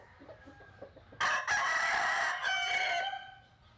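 An American Asil gamecock rooster crowing once, one loud crow lasting about two seconds that starts about one and a half seconds in, after a few soft clucks.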